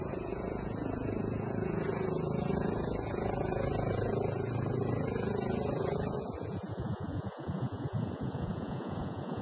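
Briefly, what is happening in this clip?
A rigid inflatable boat's outboard engine runs at sea amid wind noise and indistinct voices.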